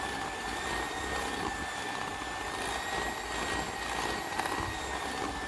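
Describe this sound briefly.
Moulinex electric hand mixer running at a steady speed with a constant high whine.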